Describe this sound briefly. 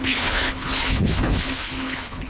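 Metal barrel stove being scrubbed by hand: irregular rubbing and scraping strokes on the wet steel top and sides.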